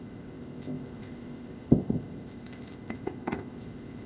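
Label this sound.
object handling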